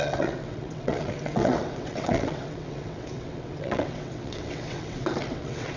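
Handling noise from unpacking a CCTV kit: rustling and a handful of short, sharp knocks as cables and cameras are lifted out of a cardboard box. A steady low hum runs underneath.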